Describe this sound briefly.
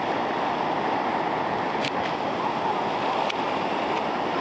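Ocean surf breaking and washing up the beach: a steady rushing noise of waves.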